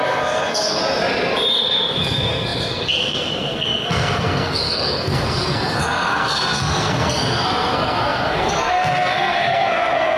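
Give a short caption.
Volleyball being played in a reverberant sports hall: the ball struck and bouncing on the wooden court in a scatter of sharp hits, among players' and spectators' voices, with several short high squeaks.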